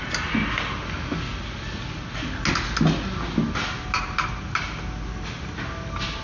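Western lowland gorillas stripping and chewing leafy branches: a scatter of sharp snaps and leaf rustles, thickest in the middle, over a steady low room hum.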